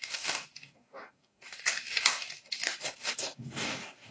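A 2015-16 Upper Deck Series 2 hockey card pack being torn open by hand, the wrapper tearing and crinkling in several short, irregular bursts.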